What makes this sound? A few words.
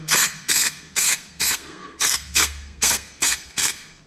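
spray paint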